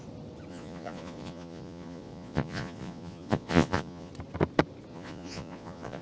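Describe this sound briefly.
Nylon military gear pouches being handled and fastened onto a vest: scattered rustles, clicks and snaps of buckles and fasteners.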